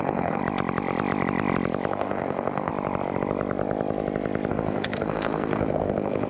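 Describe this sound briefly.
Chainsaw running steadily at high revs, as when cutting through wood.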